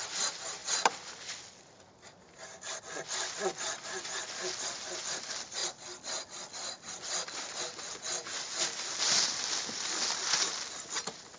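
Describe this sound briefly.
Folding hand saw cutting through a log with quick back-and-forth rasping strokes.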